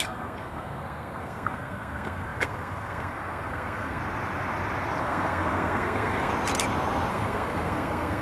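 Two coupled 3000 class diesel railcars approaching, their engine drone and rail noise growing steadily louder, with three brief sharp clicks along the way.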